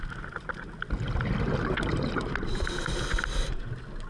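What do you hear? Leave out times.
Scuba diver breathing through a regulator underwater: several slow breaths, each a swell of noise ending in a rush of exhaled bubbles, with scattered sharp clicks in between.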